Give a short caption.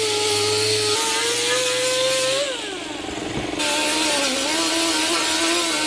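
Pressure washer running, its jet spraying onto the steel fireplace base to rinse off the rust remover.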